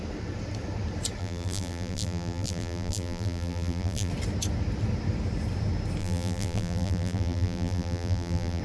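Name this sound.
background rumble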